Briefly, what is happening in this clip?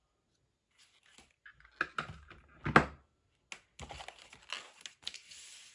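Handheld craft paper punch snapping shut through patterned paper scraps several times, with paper rustling and crinkling between the punches.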